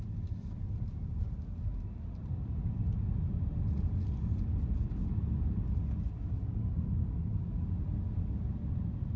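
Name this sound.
car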